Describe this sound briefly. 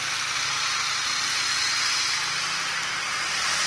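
Steady road and wind noise of a moving vehicle, heard on board with its engine running.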